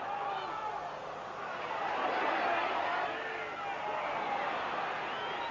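Football crowd at a stadium: a steady hubbub of many voices that swells a little about one and a half seconds in and eases again toward the end.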